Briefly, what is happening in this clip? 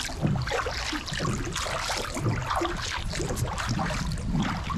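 Kayak paddle dipping and splashing in calm river water, stroke after stroke, from a folding kayak.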